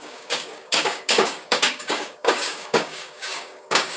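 Metal popcorn scoop scraping across the metal floor of a popcorn machine's cabinet and tipping popcorn into a large stainless steel bowl: a string of irregular scrapes and clatters, several a second.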